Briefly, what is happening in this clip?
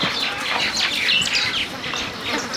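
Insects buzzing with many short, high chirps.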